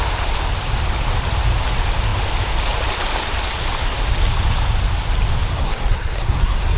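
Floodwater flowing in a steady rush, with a strong low rumble beneath it.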